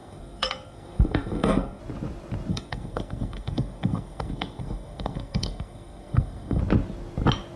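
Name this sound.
meat grinder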